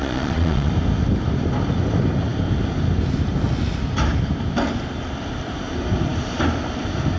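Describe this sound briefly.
Volvo EC210B tracked excavator at work: its diesel engine runs steadily under load.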